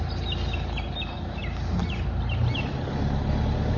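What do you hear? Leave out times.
Outdoor ambience.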